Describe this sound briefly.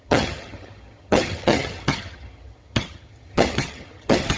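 Grand Patriot Supervillain 25-shot 500-gram fireworks cake firing.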